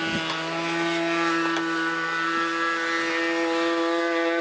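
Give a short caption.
The 15 cc OS engine of a 2 m radio-controlled Gerle-13 model biplane running in flight.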